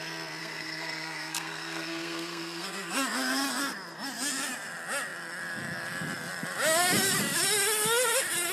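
Radio-controlled truck's motor running at a steady pitch, then revving up and down repeatedly as the truck drives over dirt. It is loudest in a rising rev about two-thirds of the way in.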